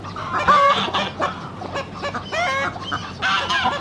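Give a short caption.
Chickens clucking.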